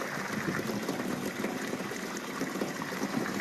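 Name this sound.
hose water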